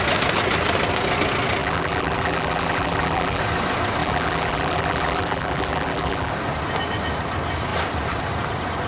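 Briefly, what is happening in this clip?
A taxi car running: steady engine and road noise.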